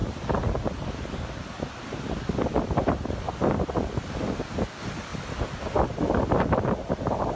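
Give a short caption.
Heavy surf breaking and washing in, with wind buffeting the microphone in a steady low rumble; the noise swells and falls with each gust and breaking wave.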